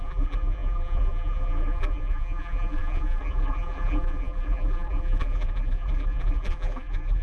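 Wind buffeting the microphone of a handlebar-mounted camera on a moving bicycle, a loud, steady, low rumble, with scattered sharp clicks over it.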